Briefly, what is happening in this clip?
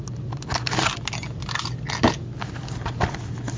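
Cellophane shrink-wrap being cut and pulled off a sealed box of hockey cards, crinkling and crackling.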